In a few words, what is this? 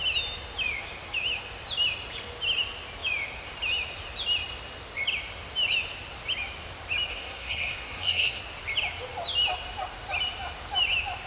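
wild turkey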